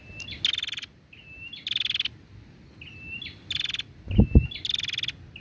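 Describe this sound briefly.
Female prenjak calling steadily: short hooked chirps alternating with a loud harsh buzzing note.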